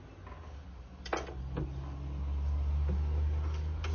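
A few faint metal ticks and one sharper click about a second in, from a scriber working on a steel Morse taper. Under them a low hum grows louder in the second half.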